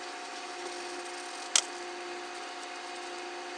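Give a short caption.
A steady, even hum with a few fixed pitches, broken by a handful of sharp single clicks.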